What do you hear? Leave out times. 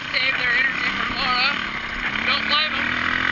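KTM dirt bike engine running steadily while the bike is ridden along a trail, heard from the rider's own bike.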